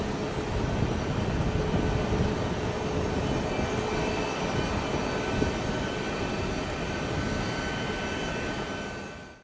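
Jet engines of an Airbus A320neo (CFM LEAP-1A) running steadily as the airliner rolls along the runway: a dense rumble with a faint high whine over it. It cuts off abruptly shortly before the end.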